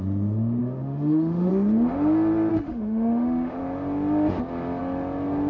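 Turbocharged B58 inline-six of a Toyota Supra with an upgraded Pure 800 turbo, accelerating hard through the gears. The engine note climbs in pitch and drops at each upshift: right at the start, about three seconds in, then twice more about a second and a half apart, with a short crack at the last two shifts.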